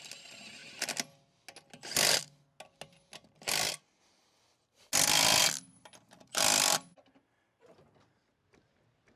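Impact wrench run in four short bursts, tightening lug nuts on a car's front wheel, after a rougher stretch of spinning a nut on.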